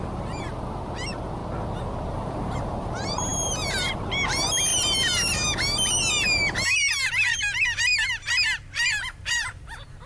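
A flock of birds calling, many high, falling calls overlapping, starting about three seconds in and thickening into a chorus, over a steady low rumble that drops away partway through.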